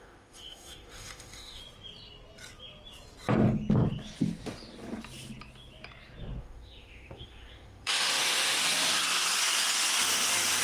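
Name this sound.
angle grinder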